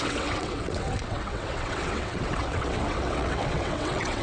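Steady low drone of a fishing boat's engine running at idle, with faint sloshing of water as a fish is lowered into the sea by hand.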